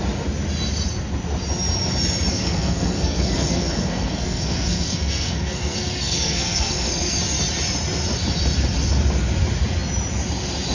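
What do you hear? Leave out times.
Freight cars of a long mixed freight train rolling past on a curve: a steady rumble and clatter of steel wheels on rail, with high wheel squeal that comes and goes.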